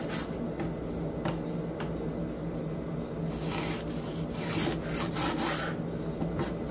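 A chef's knife cutting raw chicken wings apart at the joint on a wooden cutting board: a series of short knocks of the blade on the wood, roughly a second apart, with some scraping of the blade across the board.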